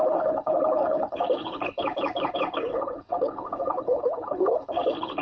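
Secure Dog sound machine playing recorded birds chirping through its small speaker, a short loop that repeats about every three and a half seconds, each pass opening with a quick run of high chirps.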